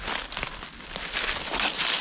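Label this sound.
footsteps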